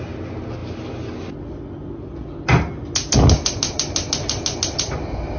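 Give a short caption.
One sharp click.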